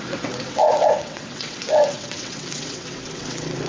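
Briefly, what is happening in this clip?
Food frying with a steady sizzle, with a few sharp clicks and knocks of a cooking utensil. Two short, louder bursts of sound come late on.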